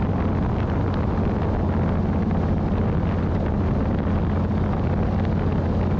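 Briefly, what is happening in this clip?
Motorcycle engine running steadily while riding at road speed, with heavy wind noise on the microphone.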